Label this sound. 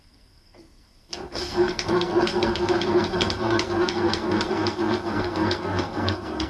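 milling machine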